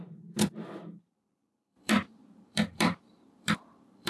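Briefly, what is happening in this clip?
Small neodymium magnet balls clicking as they snap onto one another one at a time.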